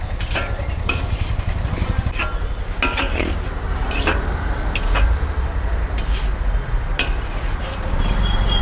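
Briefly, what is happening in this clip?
Perforated iron skimmer scraping and clinking against a large iron kadhai as it stirs hot salt and puffing fryums, in irregular sharp scrapes and knocks, over a steady low street rumble.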